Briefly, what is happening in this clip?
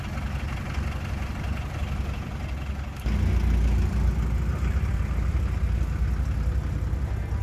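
Vehicle engines idling and rolling slowly past, a steady low rumble.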